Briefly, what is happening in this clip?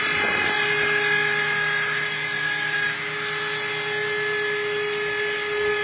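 Motor-driven engraving machine running.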